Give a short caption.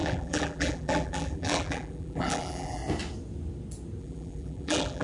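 Small screwdriver driving screws into an aluminum case cover: runs of quick, sharp metal clicks and ticks, coming in three bursts with pauses between.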